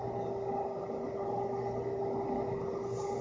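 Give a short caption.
Somfy motor of a ceiling-recessed motorized projection screen running steadily as it unrolls the screen, a continuous hum.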